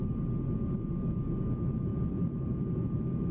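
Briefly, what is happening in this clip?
Jet airliner cabin noise on final approach, heard from a window seat beside the wing-mounted engine. A loud, steady low rumble of engines and airflow, with one constant high-pitched whine running through it.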